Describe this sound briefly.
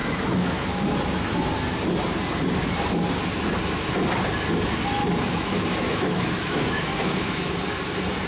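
Steam-hauled passenger coaches rolling past as the train pulls out of the station, their wheels rumbling over the rails, with steam hiss from the GWR 56XX tank engine at the head of the train.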